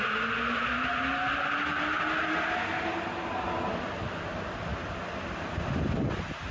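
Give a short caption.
Sapporo Tozai Line 8000-series rubber-tyred subway train pulling out of the station.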